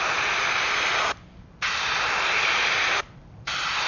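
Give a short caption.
Airbrush spraying paint onto a crankbait in repeated passes.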